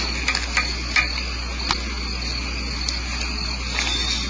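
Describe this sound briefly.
Crickets chirping steadily in the background, with a few sharp clicks.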